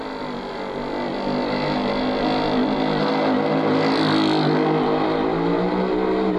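A small vehicle's motor humming steadily, growing louder about one and a half seconds in as it approaches and passes, then easing off near the end.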